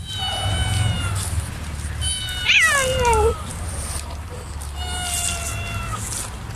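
A cat meowing three times, the loudest call about two and a half seconds in sliding steeply down in pitch.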